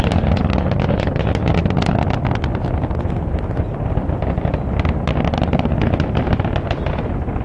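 Space Shuttle Atlantis climbing after liftoff, heard from several miles away: a deep, steady rumble from its solid rocket boosters and main engines, shot through with rapid sharp crackles.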